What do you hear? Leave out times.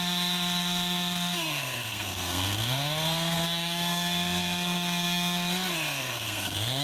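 STIHL MS 271 Farm Boss two-stroke chainsaw cutting into a log at full throttle with a freshly sharpened chain.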